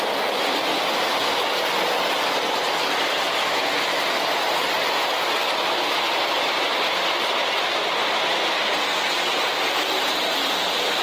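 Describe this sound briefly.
Standard gauge toy trains running on three-rail track: a steady rumble of wheels and motors on the rails.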